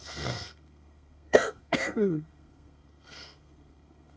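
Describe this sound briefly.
A woman blowing her stuffy, allergy-congested nose into a tissue.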